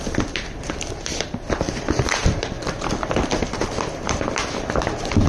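Hands pulling at a taped cardboard mailer and plastic sleeves: irregular crinkling, rustling and sharp tapping clicks, with a louder thump near the end.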